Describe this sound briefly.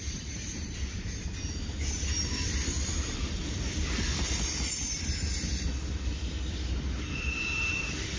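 Coal train's hopper cars rolling past close by, steel wheels squealing and clicking over the rail joints above a low rumble.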